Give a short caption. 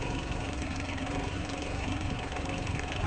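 Metal clanks and knocks from hand work on a portable sawmill's steel frame.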